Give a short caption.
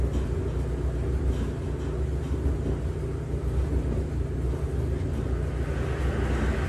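LG washing machine running a cycle: a steady low rumble with a constant motor hum.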